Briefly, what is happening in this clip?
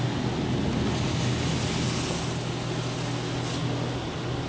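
High-pressure water jets of a LaserWash 4000 touchless car wash spraying onto the car, heard from inside the cabin, over a steady low hum.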